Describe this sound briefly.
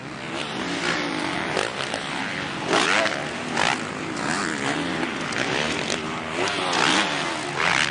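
Motocross bike engines revving up and down as riders race past and go over jumps, the pitch rising and falling with each throttle change.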